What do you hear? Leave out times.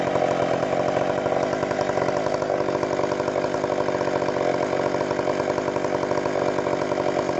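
A chainsaw running continuously, cutting into the base of a large standing conifer.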